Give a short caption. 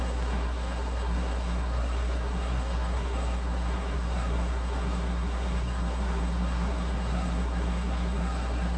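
Steady electrical hum with a faint hiss on the broadcast audio line, unchanging throughout.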